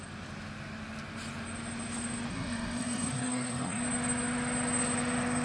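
Toyota FJ Cruiser's engine running at steady revs under load while crawling over an off-road obstacle, growing steadily louder.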